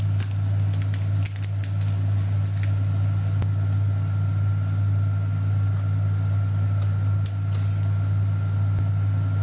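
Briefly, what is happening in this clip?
A steady, loud low hum of a running motor.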